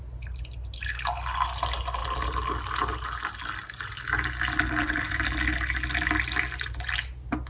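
Hot tea poured through a metal tea strainer into a ceramic mug: a steady stream of liquid splashing, starting about half a second in and stopping shortly before the end.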